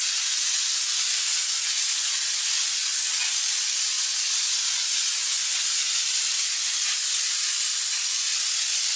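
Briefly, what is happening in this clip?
An air-fed drywall texture hopper gun spraying popcorn ceiling texture: a loud, steady hiss of compressed air blowing the mud out of the nozzle, held without a break.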